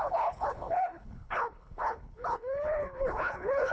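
Sled dogs barking and yipping excitedly, short barks coming about twice a second, with a longer wavering yelp in the second half.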